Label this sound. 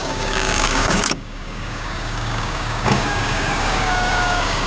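power window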